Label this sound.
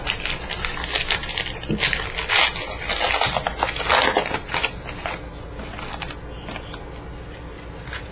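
card pack wrapper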